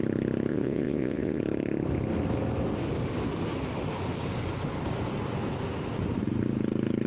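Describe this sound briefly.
Honda Forza 300 scooter's single-cylinder engine running under way.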